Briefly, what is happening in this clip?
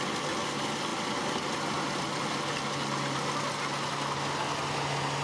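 Kubota DC-105X rice combine harvester running steadily at working speed while it cuts rice, its diesel engine and threshing machinery making a loud, even noise over a constant low hum.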